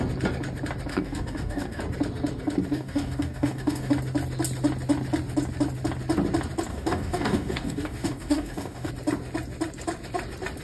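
Hand priming pump on a 12-valve Cummins diesel's fuel system being worked by hand in short repeated strokes, about two to three a second, pushing air out of the filter housing and lines while the system is bled. A steady low hum runs underneath.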